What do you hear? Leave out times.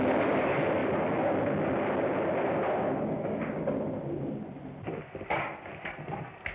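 Dynamite blast in a mine tunnel.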